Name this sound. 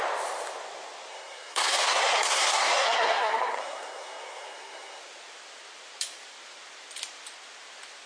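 pistol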